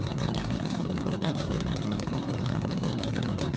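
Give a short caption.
A muscle car's V8 engine running loud.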